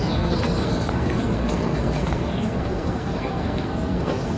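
Juvenile checkered woodpecker calling to be fed: a high descending note followed by a short fast rattle, then another high descending note about three seconds in. A steady low rumble lies under it.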